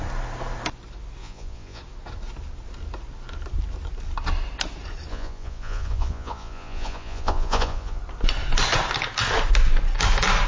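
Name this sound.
handling noise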